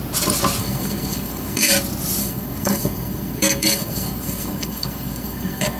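Metal fork clinking against a stainless steel sink, about half a dozen sharp clinks spread over several seconds, the loudest about one and a half seconds in.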